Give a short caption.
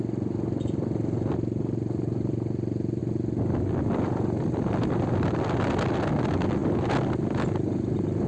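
Small motorcycle engine running steadily while riding along, with road and wind noise rushing louder several times.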